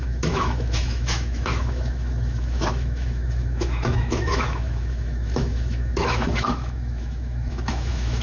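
Spatula scraping and knocking against a nonstick pan while tossing spaghetti in a thick cream sauce, in irregular clicks and scrapes, with the loudest knock about two-thirds of the way through.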